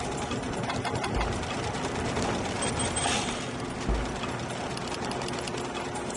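Dense, continuous mechanical rattling made of rapid clicks, with a few deep thuds scattered through it.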